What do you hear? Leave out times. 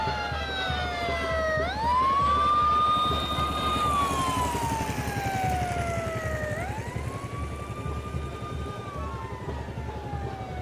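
Siren wailing in a slow repeating cycle. Each cycle is a quick rise to a held high note.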